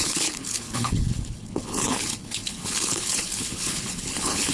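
Plastic courier bag and bubble wrap crinkling and crackling irregularly as they are pulled off a cardboard box by hand, with a low thud about a second in.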